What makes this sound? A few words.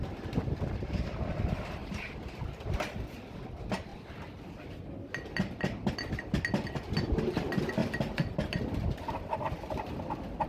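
mortar and pestle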